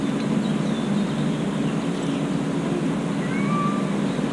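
Cat stuck high in a tree meowing faintly, a couple of short calls near the end, over a steady low hum.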